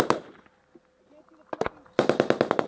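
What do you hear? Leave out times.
Automatic machine-gun fire in two bursts.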